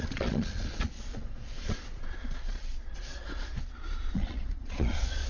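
Handling noise inside a car cabin: rustling and a couple of soft thumps as someone settles into the seat, the louder one about half a second in and another near the end, over a low steady hum.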